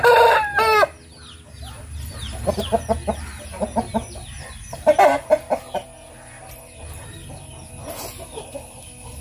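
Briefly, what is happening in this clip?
Fighting roosters crowing and clucking.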